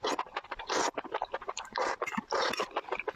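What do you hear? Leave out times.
Close-miked eating sounds: wet slurping of long saucy enoki mushroom strands, mixed with chewing and lip smacking in a dense, irregular run of clicks and sucking noises.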